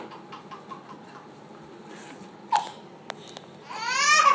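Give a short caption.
A baby girl laughing in hysterics, in several bursts.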